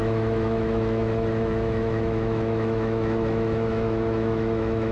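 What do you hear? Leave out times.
Jet boat engine running under load at a steady pitch.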